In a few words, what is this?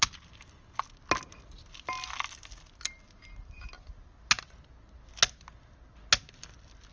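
hammer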